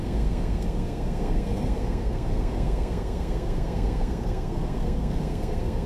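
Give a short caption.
Steady road and engine noise inside a vehicle's cab at highway speed.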